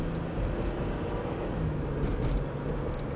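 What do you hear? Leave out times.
A car driving, heard from inside the cabin: a steady engine hum over road and tyre noise.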